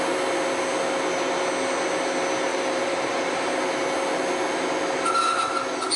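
Crankshaft induction hardening machine running: a steady mechanical hum with one constant mid-pitched tone while the crankpins are heated red-hot in the inductors. A brief higher-pitched hiss and squeal comes in near the end.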